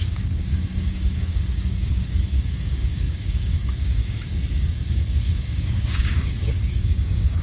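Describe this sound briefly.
Steady high-pitched trilling of an insect chorus.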